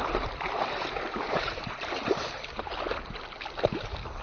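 Shallow creek water sloshing and splashing irregularly as someone wades toward the bank, with a sharper splash about three and a half seconds in.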